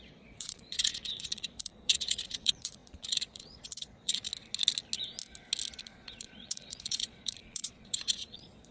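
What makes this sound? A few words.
beads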